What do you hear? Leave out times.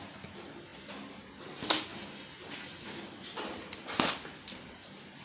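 Stiff embossed PVC wallpaper sample pages being flipped over in a large sample book.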